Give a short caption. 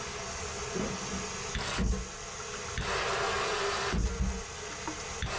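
Water running from a kitchen faucet into a stainless steel sink, a steady hiss.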